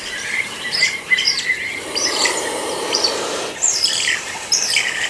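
A group of mongooses giving many short, high chirping calls that overlap one another: mobbing calls directed at a puff adder.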